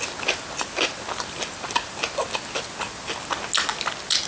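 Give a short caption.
Close-up chewing and crunching of crisp Chicago deep-dish pizza crust.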